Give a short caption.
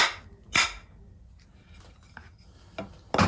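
Sharp wooden knocks as a wooden mallet drives the slip-fit Rinaldi Milano carpenter's axe head back onto its wooden handle.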